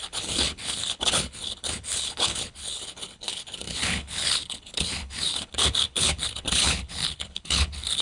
Sound effects > Human sounds and actions
The sound I heard whilst I was scraping ice from a car windscreen. I was wearing Roland in-ear microphones which gives a good stereo effect as I scrape from side to side. Zoom H1e with Roland in-ear microphones.
car, cold, frost, ice, safety, scraping, vehicle, vision, windscreen, windshield, winter